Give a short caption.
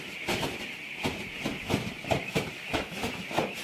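Massed peeping of a shed full of young chickens, a continuous high-pitched chatter, with many irregular knocks and rustles mixed in.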